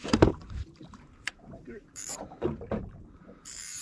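Fishing gear being handled on a small boat: a sharp knock about half a second in, then quieter clicks and two short hisses, one about two seconds in and one near the end.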